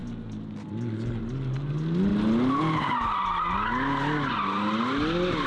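A car doing donuts: the engine revs rise and fall repeatedly under throttle, and the tyres squeal steadily from about halfway in.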